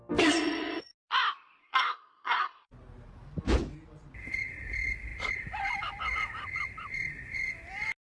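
Four loud, harsh animal calls in quick succession, caw-like in character. After a sudden change, a single knock is followed by a steady high tone with a run of quick, repeated chirps, which stops abruptly near the end.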